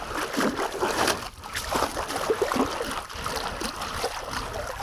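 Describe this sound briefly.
Water splashing and trickling, with small knocks and scrapes, as a metal-detector target is dug out of shallow water with a scoop and shaken in a sieve.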